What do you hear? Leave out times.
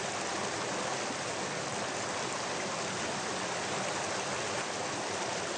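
Mountain stream rushing over rocks and a small cascade: a loud, steady water noise.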